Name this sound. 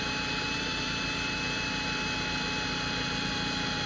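air drill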